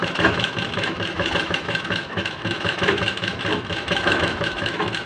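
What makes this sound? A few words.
sewing machine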